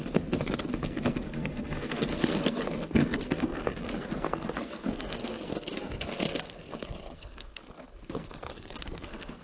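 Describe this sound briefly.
Mountain bike rolling down a rocky, gravelly singletrack: tyres crunching over gravel and stones, with the bike rattling and clicking over the bumps.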